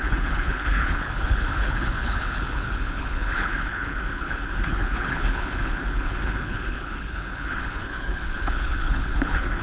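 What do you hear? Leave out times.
Airflow rushing over the microphone of a helmet camera in paraglider flight: a steady, gusting low rumble.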